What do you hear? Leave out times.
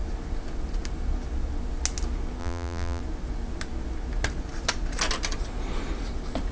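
Light clicks, taps and scrapes of a MacBook Air trackpad being handled and lifted out of the laptop's open aluminium case, over a steady low hum.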